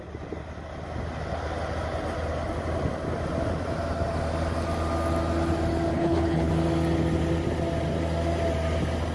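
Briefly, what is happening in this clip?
Tractor engine running steadily under load as it pulls a subsoiler through dry stubble ground.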